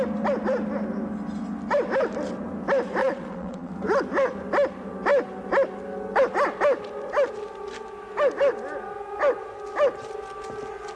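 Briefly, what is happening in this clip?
A dog barking over and over, short sharp barks often coming in quick pairs.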